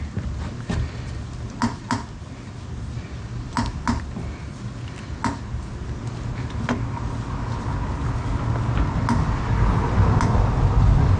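Head of a Morris radial drill press being cranked along its arm by hand: sharp, irregular clicks every second or two, often in pairs, over a low rumble that grows louder in the second half. The owner thinks the clicking is the shell of a broken glide ball bearing striking the rack.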